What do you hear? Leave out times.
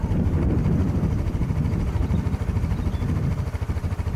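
Wind rumbling on the camera microphone.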